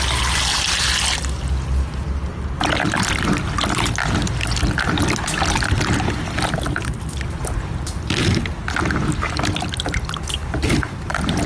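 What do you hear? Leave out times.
Hands sloshing cut sweet potato pieces around in a plastic basin of water and lifting them out into a colander, with small knocks and splashes.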